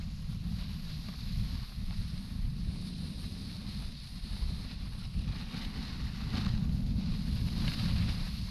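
Wind buffeting the microphone of an action camera during a snowboard run, a constant low rumble over the hiss of the board sliding and scraping on packed snow.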